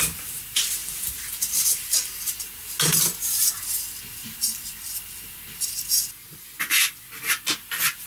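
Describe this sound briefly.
Electric drill boring a hole into a wooden block: several short bursts.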